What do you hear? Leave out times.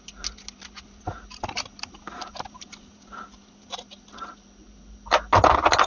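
Small steel gun-lock parts and hand tools clinking and clicking as an antique percussion pistol's lock is put back together: locking pliers and a screwdriver handled against the metal frame and screws. Irregular light clicks.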